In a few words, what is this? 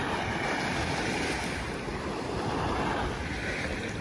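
sea waves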